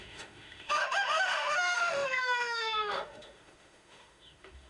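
A rooster crowing once, starting about a second in and lasting about two seconds, ending on a long falling note.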